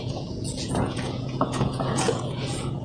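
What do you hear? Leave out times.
Cardboard shipping carton being handled by hand: scraping, rubbing and light taps on the cardboard.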